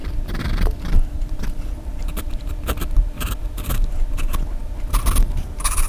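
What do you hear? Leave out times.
Graphite pencil scratching on drawing paper.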